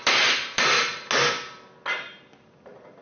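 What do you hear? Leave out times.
A mallet striking a steel bearing driver, hammering a bearing down a concrete mixer's barrel spindle onto its next race.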